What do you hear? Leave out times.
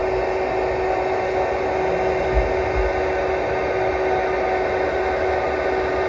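HO-scale model coal train with Rio Grande diesel locomotives running along the layout track, a steady mechanical hum with a few held tones.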